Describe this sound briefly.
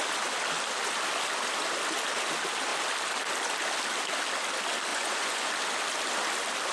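Small rocky stream running steadily over stones in a shallow riffle, a continuous rush of water. Two brief faint clicks come late on.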